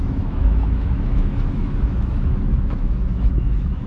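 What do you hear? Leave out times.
Cars driving slowly along a cobblestone street, their tyres rumbling over the stones, with one car passing close by.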